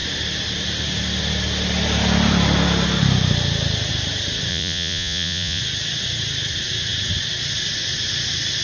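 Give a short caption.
Steady insect chorus, ringing in several high bands, over a low background rumble.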